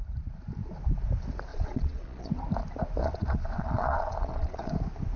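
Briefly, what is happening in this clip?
Underwater sound from a submerged camera: a muffled low rumble of moving water with many small clicks and clatters of river gravel being fanned by hand across the bed.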